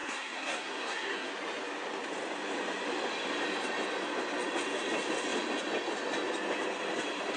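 Mixed freight train cars rolling past: a steady, loud rolling noise from steel wheels on rail, with clickety-clack as the wheels cross rail joints.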